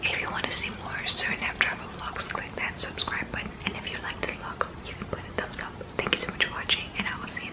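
A woman whispering close to the microphone, soft breathy speech without voice.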